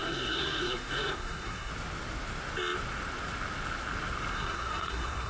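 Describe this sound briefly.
Car horn honking.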